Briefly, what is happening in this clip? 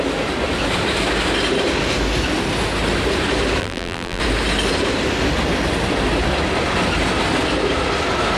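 Freight cars rolling past close by: a steady rumble of steel wheels with clickety-clack over the rail joints.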